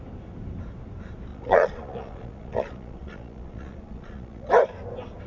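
Large black dog barking: two loud single barks about three seconds apart, with a softer short bark shortly after the first.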